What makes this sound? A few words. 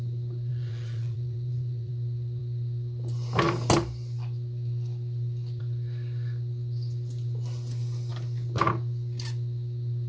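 pliers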